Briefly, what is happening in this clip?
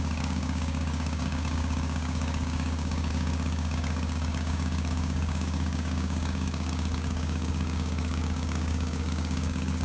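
Harley-Davidson air-cooled V-twin motorcycle engine running steadily, its rear wheel driving a sheep shearer's grinding disc.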